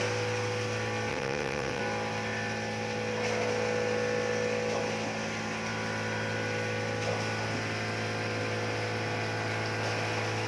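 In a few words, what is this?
machinery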